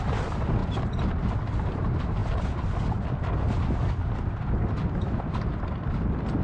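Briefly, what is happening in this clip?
Wind rumbling over the microphone on an open deck, with the luffing mainsail flapping and crackling as it spills the wind.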